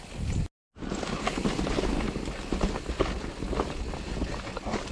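Electric mountain bike rolling over a rocky, leaf-covered trail: tyre rumble with frequent knocks and rattles from the bike as it crosses the stones. The sound cuts out completely for a moment about half a second in.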